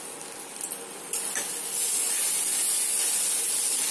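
Tomato sauce sizzling in a steel kadai. About a second in, a spatula clicks twice against the pan, and from about two seconds on the sauce is stirred with a louder sizzle.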